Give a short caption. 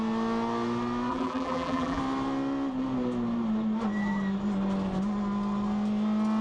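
Citroën C2 R2 Max rally car's four-cylinder engine heard from inside the cabin, driven hard through the gears.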